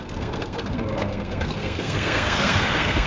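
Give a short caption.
Hail pattering on a car's roof and glass, heard from inside the car as a dense run of quick ticks.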